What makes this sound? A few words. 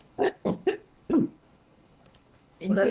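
voice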